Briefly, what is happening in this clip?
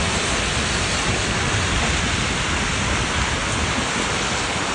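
Wind rushing over the phone's microphone, mixed with the hiss of car tyres on a wet road.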